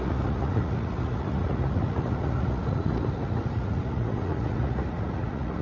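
Subway train running, heard from inside the car: a steady low rumble with a hiss of track noise.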